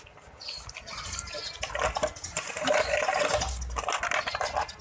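Hollow plastic toy fruits and vegetables clicking and knocking against each other and against a plastic shelf rack as they are picked up and set down: scattered light taps, busier in the second half.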